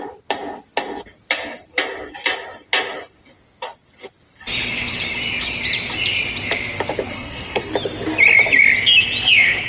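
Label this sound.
hammer, birds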